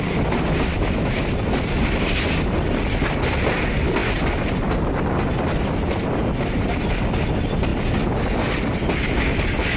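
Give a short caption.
Pakistan Railways passenger train running along the line, heard from outside an open coach: a steady loud rumble of the wheels with clickety-clack over the rail joints.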